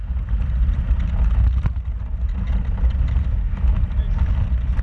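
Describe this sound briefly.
Off-road vehicle driving slowly over a rocky dirt trail, heard from inside the cab: a steady low rumble of engine and tyres with scattered small knocks and rattles as it rolls over the rocks.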